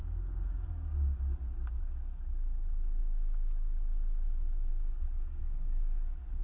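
Four-wheel drive's engine and tyre rumble, heard from inside the cabin as it drives up the ramp onto a vehicle barge. The low rumble steps up in loudness about two and a half seconds in.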